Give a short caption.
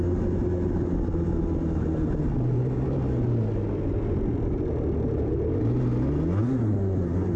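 Yamaha Blaster's single-cylinder two-stroke engine under way on a dirt trail, its pitch climbing and dropping over and over as the throttle opens and closes.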